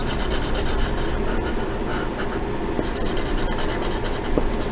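Felt-tip marker scribbling on paper, quick back-and-forth strokes colouring in a drawn shape, pausing briefly about one and a half seconds in before starting again.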